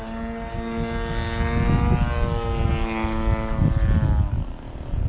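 Radio-controlled model airplane's engine droning in flight with a steady pitch, which sags slightly and fades out about four and a half seconds in as the plane moves away. A loud low rumble runs underneath.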